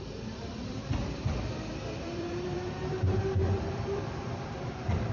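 An articulated electric tram rolling past close by, its wheels knocking over a gap in the rails in pairs of heavy thumps, three pairs about two seconds apart, with a faint rising motor whine partway through.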